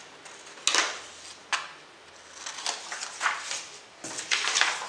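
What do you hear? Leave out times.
Sheets of printer paper rustling as they are picked up, shuffled and laid down on a wooden table, in a series of short bursts.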